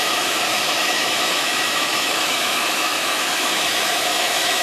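A handheld upholstery-cleaning device running steadily: an even rushing of air with a thin steady high whine over it.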